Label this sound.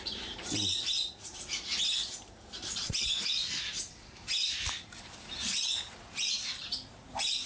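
crow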